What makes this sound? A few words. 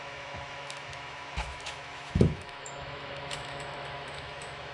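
regulator hose fitting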